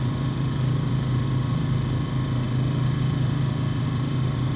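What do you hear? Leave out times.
A steady engine hum, a motor idling without let-up: a low drone with a few thin, steady whine tones above it.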